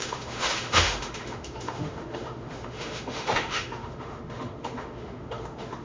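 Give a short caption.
Kitchen handling sounds: a run of knocks and clatters from cupboard doors and items being put down.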